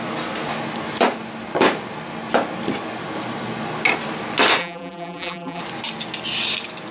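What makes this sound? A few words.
vegetable peeler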